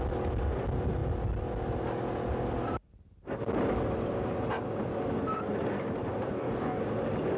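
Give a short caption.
Steady machinery hum with a noisy background and indistinct voices.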